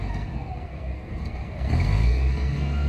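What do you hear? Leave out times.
Scania 112 diesel engine running, its pitch rising and falling several times as it is revved and eased off.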